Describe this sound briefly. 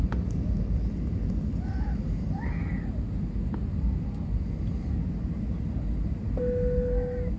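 Steady low roar of an airliner cabin on approach to landing.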